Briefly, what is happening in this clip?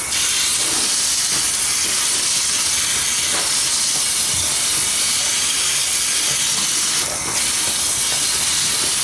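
A large foam sponge squished and squeezed in soapy suds in a sink, a few separate wet squelches.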